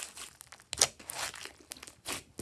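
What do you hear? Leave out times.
Glossy slime being kneaded, pressed and stretched by hand, giving irregular sharp pops and crackles of trapped air with sticky squishing.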